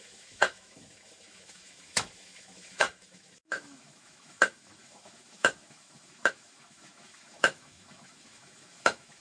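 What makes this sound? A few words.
knocks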